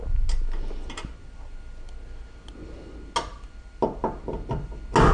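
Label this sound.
power tool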